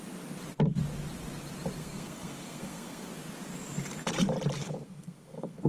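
A small fish being landed and handled aboard a fishing kayak: a knock about half a second in, then a quick cluster of clicks and rattles around four seconds in, over a steady outdoor hush.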